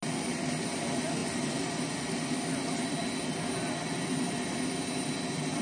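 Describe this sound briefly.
Steady rushing and humming of aircraft machinery running on a jet flight line, an even engine-like noise with no rhythm.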